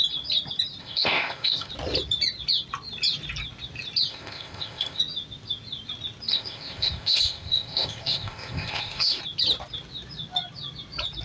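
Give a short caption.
A caged flock of pleci auriventer (Hume's white-eyes) calling: a dense stream of short, high chirps throughout.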